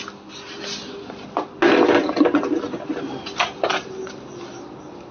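A pressure washer set down onto a steel platform scale: one sharp knock about one and a half seconds in, with a short clatter after it and a few lighter knocks and clicks from handling the machine.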